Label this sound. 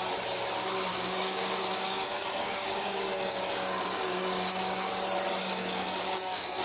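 vacuum cleaner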